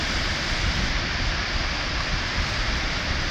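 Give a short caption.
Ocean surf breaking and washing ashore, a steady noise with no let-up, with the low rumble of wind on the microphone.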